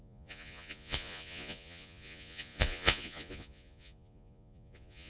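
Rustling and crackling in dry grass and leaf litter, with a few sharp clicks. The loudest are a pair near the middle, and a shorter patch of rustling comes near the end.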